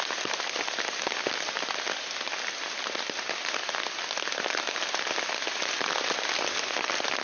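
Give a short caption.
Heavy rain falling on a tarp overhead, heard from underneath: a steady, dense hiss of drop hits.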